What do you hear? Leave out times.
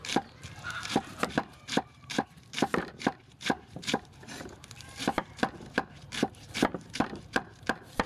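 Kitchen knife chopping spring onions and carrots on a round wooden chopping block.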